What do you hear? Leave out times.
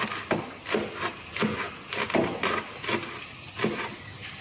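Cleaver chopping celery on a plastic cutting board.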